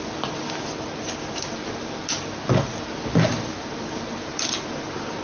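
Hairdressing scissors snipping through sections of hair: a series of short, crisp snips, two in quick succession about four and a half seconds in. Between them come a couple of soft low knocks.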